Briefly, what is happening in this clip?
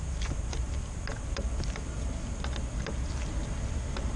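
Scattered small metallic clicks and taps of a wrench and loose metal parts working on the cable end fittings inside a Quicksilver gear and throttle remote control box.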